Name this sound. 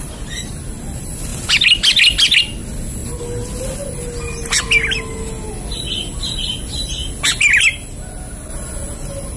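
bulbul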